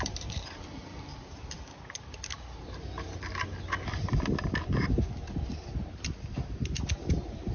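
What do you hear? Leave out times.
Scattered small clicks and taps as wire ends and a screwdriver are handled at an electric pump motor's terminal board, coming at irregular intervals.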